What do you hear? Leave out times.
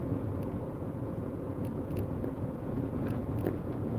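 Road noise inside a car driving along a broken, patched lane surface: a steady rumble of tyres and engine with scattered sharp clicks and knocks as the car jolts over the rough tarmac and loose grit.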